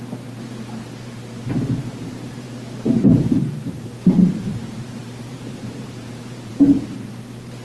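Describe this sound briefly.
Feet stepping onto the rungs of an Xtend & Climb 780P aluminium telescoping ladder as a man climbs it.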